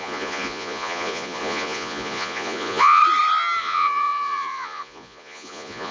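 Sheep and people wading and splashing through muddy floodwater. About two and a half seconds in comes a loud, high, wavering cry lasting about two seconds, the loudest sound here.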